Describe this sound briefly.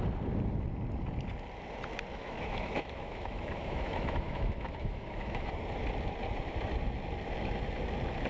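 Wind buffeting a GoPro's microphone as a freeride mountain bike rolls fast downhill, with the tyres rumbling over a rough path and frequent small knocks from bumps.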